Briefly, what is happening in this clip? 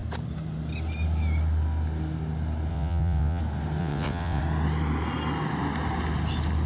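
Car engine running with a steady low hum, and a car approaching on the road.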